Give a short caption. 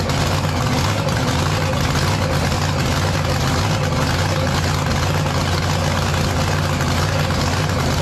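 An engine idling steadily at an even speed, without revving.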